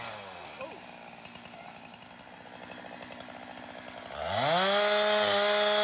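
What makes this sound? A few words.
chainsaw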